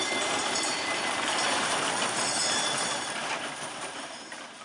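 Vekoma Roller Skater junior coaster train rolling past on its tubular steel track, its wheels running with a steady noise and a high squealing whine. It fades near the end as the train moves away.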